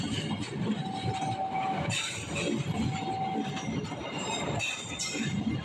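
Stainless-steel passenger coaches of a KAI train rolling past, a steady rumble with the wheels clacking over the rail joints.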